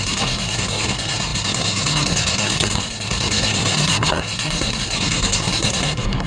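Steady road and engine noise inside a moving car's cabin: a constant low hum under an even hiss, with a faint click or two about two and a half and three and a half seconds in.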